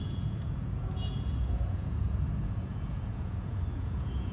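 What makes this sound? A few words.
outdoor ambience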